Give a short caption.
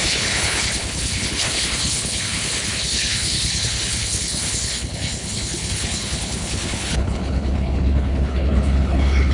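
Hino FG truck's diesel engine idling with an even low pulse.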